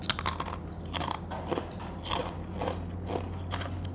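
Crispy fried peyek cracker, coated in salted egg, being bitten and chewed: a string of irregular crisp crunches, roughly two a second, over a faint steady low hum.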